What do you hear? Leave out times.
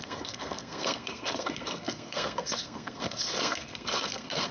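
Radio-controlled scale rock crawler's tyres scrabbling and scraping over rock and wood as it climbs, in an irregular run of scrapes and clicks.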